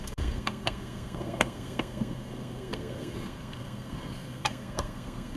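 Light clicks and taps of tools and parts being handled, about half a dozen spread out, over a steady low hum.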